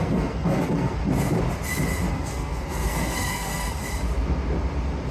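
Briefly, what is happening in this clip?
DART 8510 class electric train heard from inside the passenger saloon while running.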